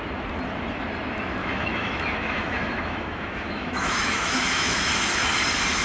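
Freight train wagons rolling slowly over curved track and points, wheels grinding on the rails. About three and a half seconds in, a much louder high hissing screech of wheel flanges on the curve sets in and holds.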